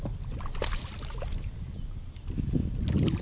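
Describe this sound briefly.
Wind rumbling on an action-camera microphone over water sloshing around a fishing kayak.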